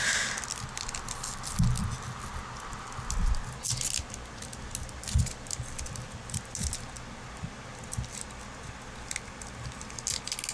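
Foil Pokémon card booster pack crinkling and crackling in the fingers as its crimped top seam is picked and peeled open, in small scattered clicks that grow busier near the end.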